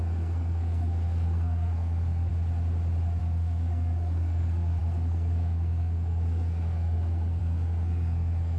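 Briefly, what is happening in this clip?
Sightseeing boat's engine running under way with a steady low drone, over the rush of the wake and wind.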